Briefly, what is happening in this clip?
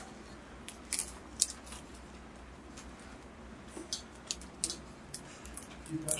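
A large plastic zip tie is fed through and pulled tight around a bundle of e-bike wiring.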